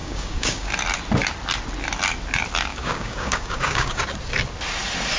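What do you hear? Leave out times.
Hand-cranked eggbeater drill with a spade bit boring into a raw potato: irregular clicks and scraping from the gears and the cutting bit.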